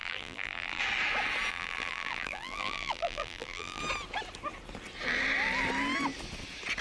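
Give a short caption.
Vultures squabbling over a carcass: harsh, hissing screeches.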